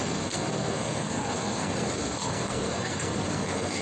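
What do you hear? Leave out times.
Small knife prying and scraping at an oyster shell while shucking it: a handful of short, sharp clicks and scratches, over a steady hiss.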